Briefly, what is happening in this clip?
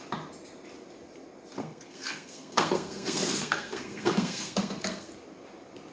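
Hard plastic and metal parts of a children's battery-powered ride-on bike knocking and clattering as they are handled and fitted together.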